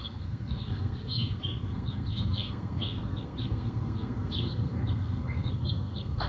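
Small birds chirping outdoors: many short, high chirps scattered throughout, over a faint low background rumble. A single soft click comes near the end.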